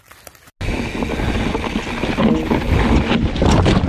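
Wind buffeting the microphone of a rider-mounted camera on a mountain bike moving fast, with the bike knocking and rattling over the wooden slats of a boardwalk trail. It cuts in suddenly under a second in, after a short quiet stretch.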